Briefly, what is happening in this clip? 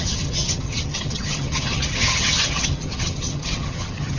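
Close-up eating sounds.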